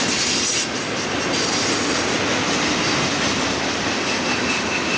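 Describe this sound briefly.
Freight train cars rolling past at speed: a steady rumble and clatter of wheels on rail, with brief high wheel squeals now and then.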